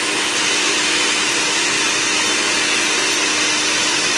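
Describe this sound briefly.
Countertop blender running steadily, pureeing a green herb sauce, with a constant hum under the whirr.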